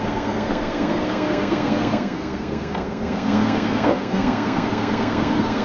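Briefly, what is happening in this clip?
Tigercat 620E grapple skidder's diesel engine working under heavy load as it pulls big logs.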